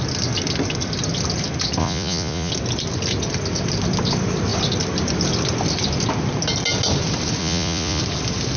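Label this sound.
wok frying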